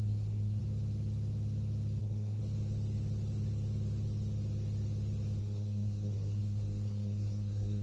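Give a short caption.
Navion light aircraft's piston engine and propeller droning steadily, heard inside the cockpit on approach to a grass strip.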